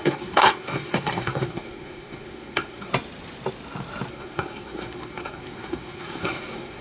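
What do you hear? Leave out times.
Small brass parts clinking and tapping as a homemade brass Heron-type steam engine is handled and hung on its brass stand.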